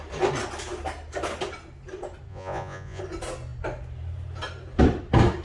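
Metal kitchen utensils clicking and rattling as a cluttered drawer is rummaged through, with two louder knocks about four and a half seconds in.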